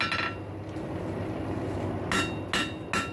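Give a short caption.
Ball-peen hammer striking a rail spike on a steel anvil to knock down its corners while forging.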